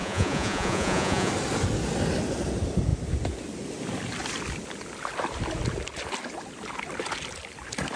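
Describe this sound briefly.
Shallow surf washing in over wet sand, with wind noise on the microphone.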